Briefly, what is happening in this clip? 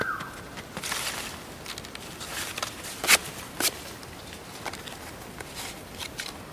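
Hands folding fresh leaves around eggs in a woven bamboo basket: leaves rustling and crinkling, with scattered sharp clicks and snaps.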